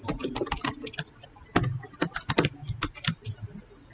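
Typing on a computer keyboard: quick, irregular keystrokes in short runs.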